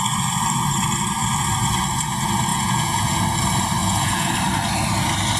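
Combine harvester running steadily under load as it cuts and threshes ripe rice, its engine and machinery making a continuous mechanical noise.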